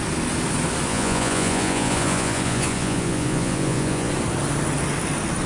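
Road traffic: motorcycles and cars passing close by on a street, a steady mix of engine hum and tyre noise.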